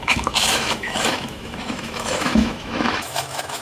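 Crunching and chewing of a small sugar-free biscuit, a run of irregular crisp crackles with one louder soft thump about two and a half seconds in.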